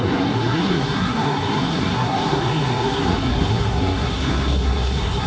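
Hardcore band playing live at full volume: a dense wall of distorted guitars, bass and drums. The low end grows heavier a little past halfway.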